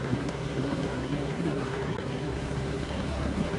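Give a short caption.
Motorcycle engine running steadily while riding along a rough dirt road.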